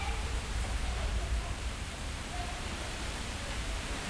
Bürknerstr., Neukölln, Berlin - Hinterhof, backyard, wind, ambience
Berlin, Bürknerstr., Hinterhof, narrow yard with two high trees, fresh wind and domestic sounds from open windows.
(SD702, DPA4060)